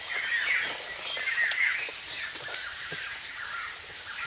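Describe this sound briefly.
Forest birds chirping over a steady high insect drone, with scattered knocks and scrapes of hands and a woven basket in loose soil as dirt is scooped up and dumped.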